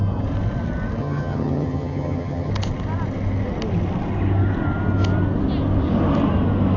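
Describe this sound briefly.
C-130H Hercules with its four turboprop engines, flying low overhead on approach to land.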